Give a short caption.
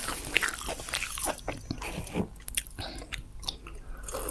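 Close-miked crunching and chewing of crispy double-fried cauliflower pakoras.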